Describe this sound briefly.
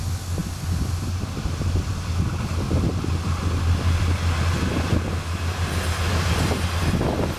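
A Taiwan Railways DR2800 diesel multiple unit runs past at speed.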